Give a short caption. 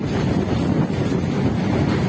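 A heavily loaded goods train of steel-laden flat wagons rolling past on the adjacent track: a loud, steady rumble of steel wheels on rail, with wind buffeting the microphone.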